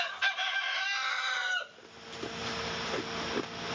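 A rooster crows once, a single drawn-out call of nearly two seconds that cuts off sharply. A steady hum returns beneath it about halfway through.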